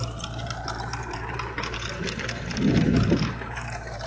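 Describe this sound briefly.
Kubota MX5000 tractor's diesel engine running steadily under load while it drives a rotary tiller, with a dense, fast rattle of tiller blades and soil.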